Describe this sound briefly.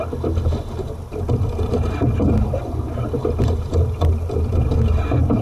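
A single scull being rowed: repeated knocks of the sculling oars turning in their oarlocks and splashes of the blades with each stroke, over a steady low rumble.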